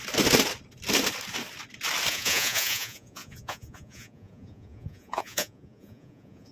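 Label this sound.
paper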